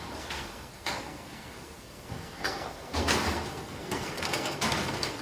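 Irregular scraping and knocking of hand tools working wet concrete during a pour, with several stronger scrapes in the second half.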